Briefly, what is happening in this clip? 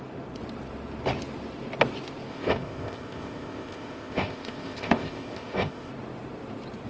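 Car cabin noise while driving on a snow-covered road.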